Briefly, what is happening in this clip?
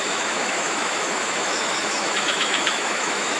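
Rainforest insects droning steadily with a constant high whine over an even hiss.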